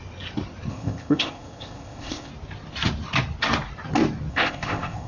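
A sheet of paper being pulled off a door: a string of short crackles and taps from the paper and its tape, bunched about three to four and a half seconds in.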